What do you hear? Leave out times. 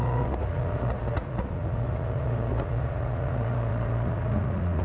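Exhaust note of a Lotus Elise S3's 1.6-litre Toyota four-cylinder engine driving along.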